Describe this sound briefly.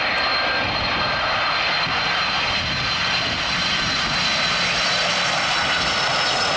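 Boeing 747-400 freighter on final approach.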